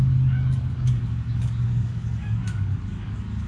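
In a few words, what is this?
engine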